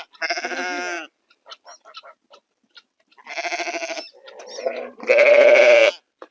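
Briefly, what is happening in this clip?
Goats and sheep of a mixed farm flock bleating, about seven wavering bleats with short gaps between them.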